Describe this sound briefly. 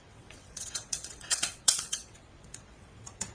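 Irregular clicks and taps of tools and parts being handled during bicycle work.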